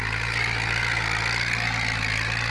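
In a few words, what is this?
van engine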